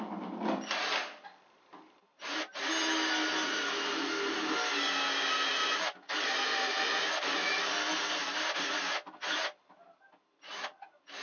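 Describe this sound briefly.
Cordless drill running with its bit grinding into a ceramic wall tile.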